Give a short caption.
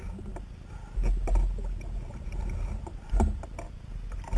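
Muffled underwater sound through a camera's waterproof housing as a freediver swims.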